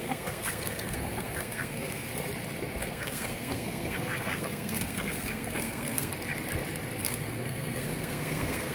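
Mallard ducks quacking at intervals over a steady background hiss.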